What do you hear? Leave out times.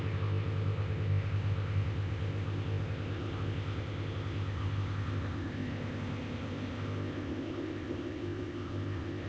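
Diamond DA62's twin turbo-diesel engines and propellers droning steadily in flight, heard inside the cabin as a strong low hum with a slight slow rise and fall in loudness.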